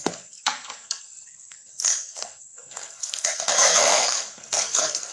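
Shredded paper packing rustling and crackling as hands dig through it around a plastic box, with a few light knocks; a longer, louder rustle comes about three and a half seconds in.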